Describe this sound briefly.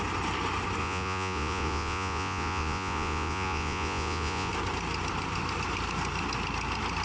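Powertrac tractor's diesel engine running steadily under load while it drives a tractor-mounted mini combine harvester cutting and threshing wheat, the engine hum and the machine's threshing drum and cutter bar making one constant loud drone.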